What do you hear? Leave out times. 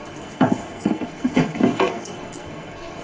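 Stainless-steel mixer-grinder jar and its lid clinking and knocking as they are set onto the motor base.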